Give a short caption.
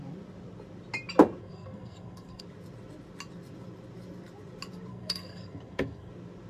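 A utensil clinking and tapping against a ceramic bowl of tempura batter as it is mixed.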